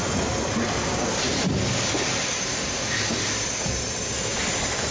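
Two-foot gauge steam locomotive hissing steam steadily, with one louder burst of hiss about one and a half seconds in.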